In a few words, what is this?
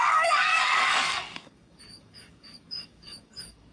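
human voice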